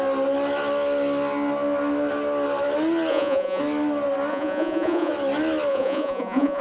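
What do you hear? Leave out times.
Sport quad's engine held at high revs with the pitch wavering up and down as it is spun in circles on asphalt.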